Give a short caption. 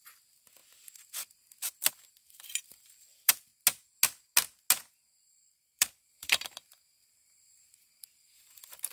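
Bamboo and wood being worked by hand: irregular tearing, cracking and scraping.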